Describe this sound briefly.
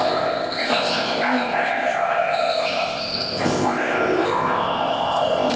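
Basketball game in a gym: a ball repeatedly dribbled and bouncing on the hardwood floor, mixed with players' indistinct shouts and calls, all echoing in the large hall.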